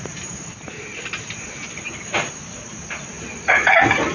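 A chicken calls once, loud and short, about four seconds in, over a faint, steady high-pitched insect-like hiss.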